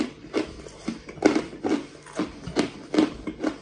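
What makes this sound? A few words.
chewing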